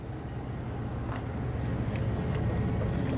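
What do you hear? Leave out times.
Pickup truck engine idling steadily.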